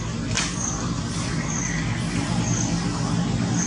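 Outdoor background: a low steady rumble under faint high chirps that repeat every half second or so. A single sharp click comes about half a second in.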